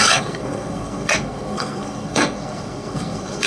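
Metal spatula clinking and scraping against the side of an aluminium pot while stirring freshly cooked noodles: a few separate short clinks, roughly one a second, the first a little longer scrape.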